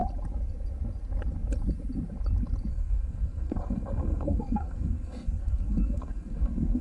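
Water gurgling and sloshing right at the microphone, with a steady deep rumble and scattered small clicks, starting abruptly.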